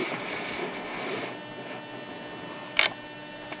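Camcorder zoom motor whirring faintly for about the first second and a half, then a single sharp click about three seconds in, over a low steady hum.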